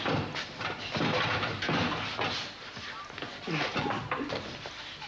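Boys' voices laughing, shouting and crying out in a rough scuffle, with short irregular yells and bleating-like cries rather than clear words.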